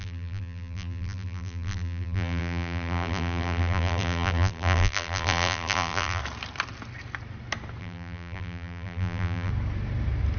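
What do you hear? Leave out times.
A car tire slowly rolling onto brittle objects and crushing them: clusters of cracking and crunching over the low, steady run of the car's engine.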